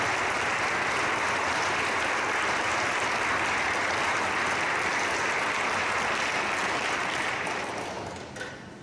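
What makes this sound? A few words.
applause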